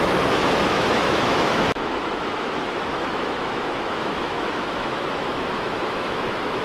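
Waterfall rushing, a steady hiss of falling water. About one and a half seconds in it cuts suddenly to a quieter, duller rush of the river below.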